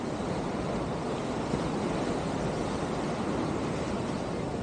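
Ocean surf on a sandy beach: a steady rushing noise.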